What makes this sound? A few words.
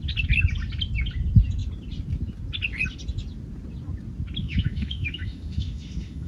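bird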